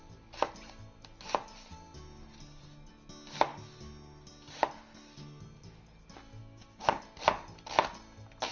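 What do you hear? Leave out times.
Chef's knife chopping an onion on a wooden cutting board.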